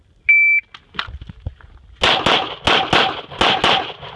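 A shot timer's start beep, short and steady, about half a second in. Then, from about two seconds in, a string of about seven pistol shots fired in quick pairs.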